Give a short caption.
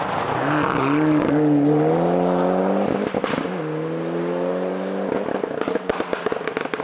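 Rally cars at full throttle on a gravel forest stage. First a Mitsubishi Lancer Evolution's engine revs hard up and down through gear changes, with a scatter of sharp crackles.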